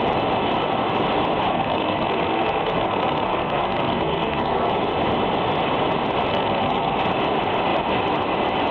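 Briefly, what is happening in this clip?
Mineral-water bottling line machinery running: a loud, steady industrial din with a few steady high whining tones over it.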